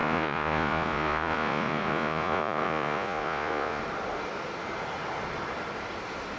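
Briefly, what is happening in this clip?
Twin-engine jet airliners at takeoff power.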